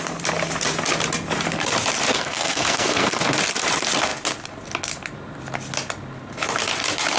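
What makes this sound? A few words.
paper bag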